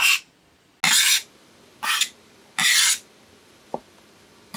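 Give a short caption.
A kitchen utensil working scone mixture in short, irregular scraping strokes, single ones and quick clusters with brief pauses between.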